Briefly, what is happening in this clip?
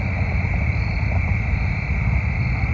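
Evening chorus of crickets.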